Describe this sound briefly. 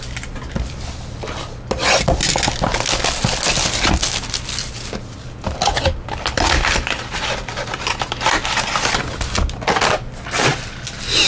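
Trading card packs being torn open by hand, their wrappers crinkling in irregular rustles and sharp tears.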